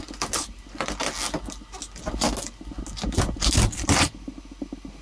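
Cured fiberglass shell cracking and clicking as it is pried loose from an aluminum hydrofoil fuselage. There is an irregular run of sharp cracks over about four seconds, and the loudest comes with a thump near the end.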